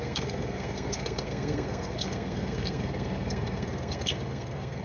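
Fishing boat's engine idling steadily, with a few short clicks and taps from handling gear on deck.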